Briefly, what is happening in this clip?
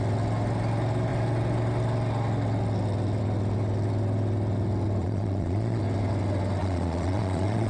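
IMCA stock car's V8 engine, heard from inside the cockpit.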